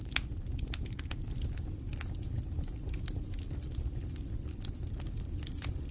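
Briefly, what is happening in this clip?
Wood campfire crackling, with irregular sharp pops scattered throughout over a steady low rumble.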